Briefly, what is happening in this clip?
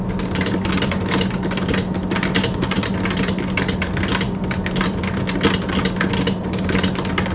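Fast, continuous typing on a Topre Realforce 87UB keyboard fitted with an aftermarket BKE dome sheet and the stock dome under the spacebar: a dense stream of key strokes.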